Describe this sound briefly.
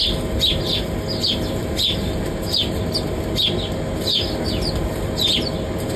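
A flock of sparrows chirping constantly.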